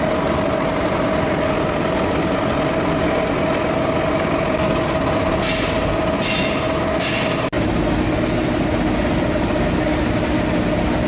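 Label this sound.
lathe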